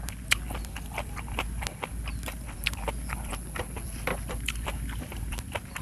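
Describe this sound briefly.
Close-miked mukbang chewing.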